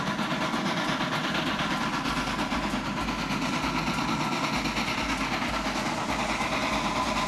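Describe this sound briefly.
TKt48 steam tank locomotive hauling a train.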